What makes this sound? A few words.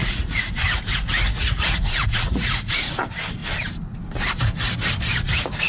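scrub brush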